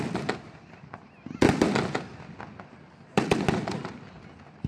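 Aerial fireworks shells bursting overhead: groups of sharp bangs roughly every one and a half to two seconds, each group trailing off in a fading echo.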